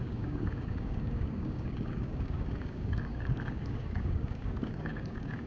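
Steady low wind rumble on the microphone of a camera riding on a moving bicycle, mixed with the bike's rolling noise over stone paving.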